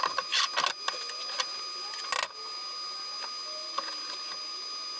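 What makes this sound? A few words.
MIG welder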